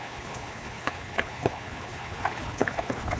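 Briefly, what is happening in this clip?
Hand screwdriver turning out small screws from a circuit board inside a plastic housing, with light irregular clicks and taps as the driver works and the tiny screws are set down on the tabletop.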